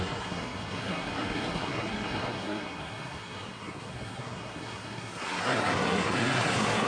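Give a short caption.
Wind blowing outdoors as a steady rushing noise.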